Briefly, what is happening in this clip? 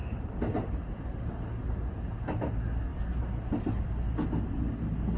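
A JR West 221 series electric train running, heard from inside the train: a steady low rumble with irregular clacks as the wheels pass over rail joints and points.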